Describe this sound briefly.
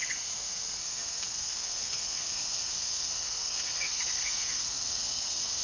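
Outdoor morning ambience.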